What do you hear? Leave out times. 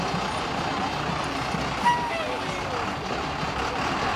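Heavy trucks of a slow-moving float procession running at low speed.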